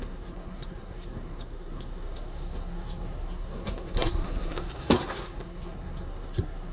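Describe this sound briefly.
Semi-truck cab interior.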